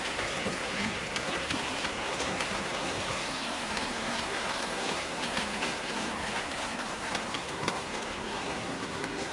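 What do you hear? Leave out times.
00 gauge model goods train running along the track.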